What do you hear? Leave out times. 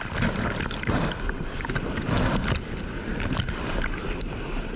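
Sea water sloshing and splashing around a camera held at water level on a bodyboard as the rider paddles through the surf, with wind on the microphone.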